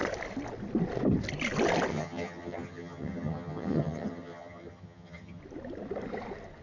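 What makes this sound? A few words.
kayak paddling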